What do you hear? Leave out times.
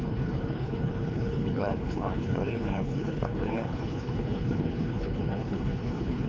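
Steady jet airliner cabin noise during the landing approach: engine and airflow noise with a steady hum, heard from a window seat over the engine.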